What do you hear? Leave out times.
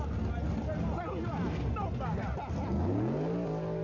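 Drag-racing cars' engines revving hard.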